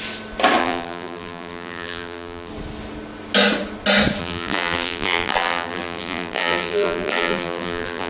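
Metal palette knife scraping and tapping through whipped cream on a stainless steel worktable: a run of short, sharp scrapes and taps, under two a second, starting about three and a half seconds in.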